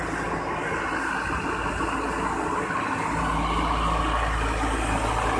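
Diesel engine of an asphalt paving machine running steadily up close, its low hum growing louder a little past halfway.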